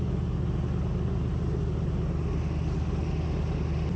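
Airboat engine and propeller running steadily at speed while towing another craft. The engine note changes slightly near the end.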